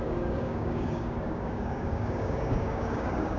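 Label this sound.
traffic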